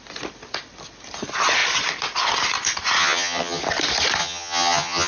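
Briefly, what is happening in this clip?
Pages of a large picture book being handled and turned.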